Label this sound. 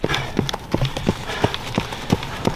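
footsteps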